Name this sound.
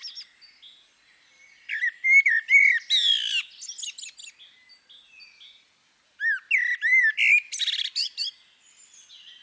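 songbird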